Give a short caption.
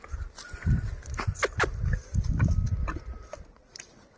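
A horse eating feed from a bucket.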